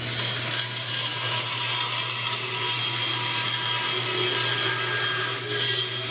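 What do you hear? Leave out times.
Bandsaw running with a steady motor hum while its blade cuts a curve through a wood board, a loud hissing rasp.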